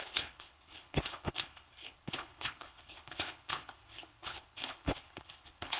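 A deck of oracle cards being shuffled by hand: a steady run of quick, irregular card snaps and flicks.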